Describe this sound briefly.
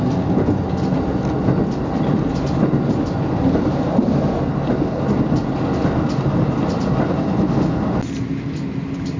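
KiHa 54 diesel railcar running, heard from inside the carriage: a steady low engine drone mixed with wheel and rail noise.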